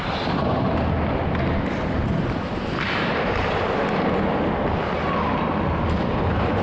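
Hockey skate blades scraping and carving across rink ice, with sticks and puck clacking and one sharp knock about two and a half seconds in.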